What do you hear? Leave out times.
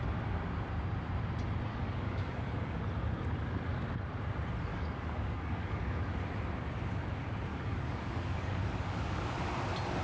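Freight train passing close by: a loud, steady rumble of wheels on rails.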